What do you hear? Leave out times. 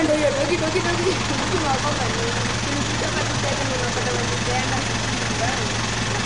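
People's voices talking in the background over a steady low hum.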